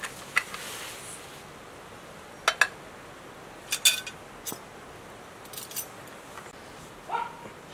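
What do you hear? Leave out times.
Metal spoon and fork clinking and scraping against china plates and serving dishes as food is dished out.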